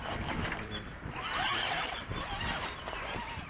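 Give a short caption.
1/10-scale electric RC rock crawler climbing a rock face.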